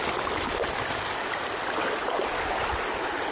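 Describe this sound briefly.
Shallow river rushing over stones.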